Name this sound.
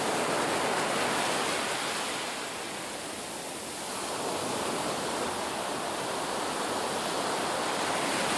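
sea water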